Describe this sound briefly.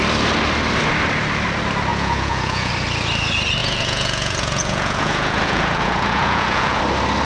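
Go-kart's small engine running hard through laps, its pitch rising and falling as it speeds up on the straights and eases off into corners.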